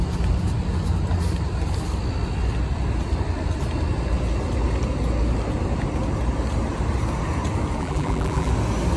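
Steady street traffic noise: a continuous low rumble with no single vehicle standing out.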